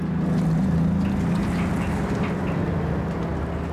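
Articulated dump truck's diesel engine running as the truck drives along a gravel haul road, with tyre noise on the gravel. It gets louder into the first second and then holds steady.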